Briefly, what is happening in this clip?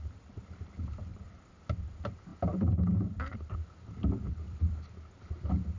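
Choppy sea water slapping around a kayak, with wind buffeting the camera microphone in irregular low rumbling gusts.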